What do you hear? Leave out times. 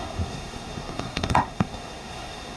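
Plastic back cover of a BLU Tank X T630 phone being pried off by hand.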